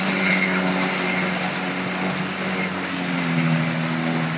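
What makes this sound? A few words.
jet ski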